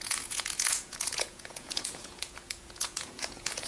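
Foil wrapper of a Pokémon trading-card booster pack crinkling as it is opened by hand, in irregular crackles.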